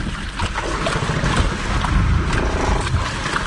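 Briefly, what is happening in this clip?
Wind buffeting the microphone.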